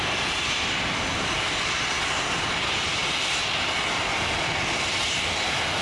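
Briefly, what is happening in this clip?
Twin jet engines of a Boeing 737 cargo jet at takeoff power during the takeoff roll.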